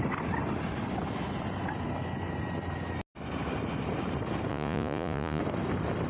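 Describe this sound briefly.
Wind rushing over the microphone of a camera on a moving motor scooter.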